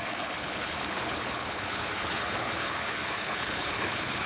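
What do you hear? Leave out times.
McNeilus MSL side-loader garbage truck's diesel engine running at raised speed to drive the packer hydraulics.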